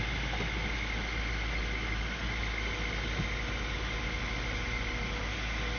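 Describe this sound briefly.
Excavator diesel engines running steadily under load as a wheeled excavator drags a tracked excavator, stuck and tilted in a muddy ditch, out of the hole.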